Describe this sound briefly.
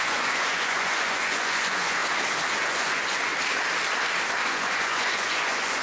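Concert audience applauding.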